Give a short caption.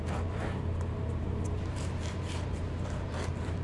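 Serrated bread knife sawing through a crusty loaf on a plastic cutting board, in many short rasping strokes, over a loud steady low hum.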